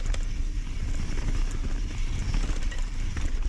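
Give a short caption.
Mountain bike ridden fast down a dirt and rocky trail: tyres running over stones and the bike rattling and clattering, under a steady rumble of wind on the microphone.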